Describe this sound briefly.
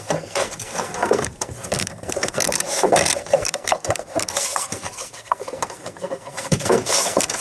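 Plastic engine cover being worked down onto its mounting posts, its rubber grommets pressed over the posts: irregular rubbing, scraping and sharp plastic knocks and clicks.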